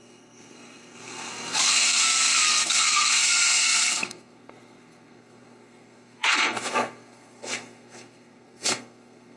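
Cordless drill driving a screw into a wine bottle's cork, whirring for about two and a half seconds, its pitch rising as it spins up. A couple of seconds later a sharp knock is followed by a few lighter knocks and clicks.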